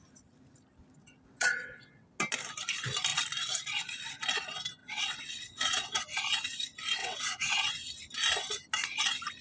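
A long flat metal spatula scraping and stirring round a metal kadai, where sugar is browning in a little oil to colour a curry. A single metal clink comes about one and a half seconds in; from about half a second later, rapid irregular scraping strokes follow one after another.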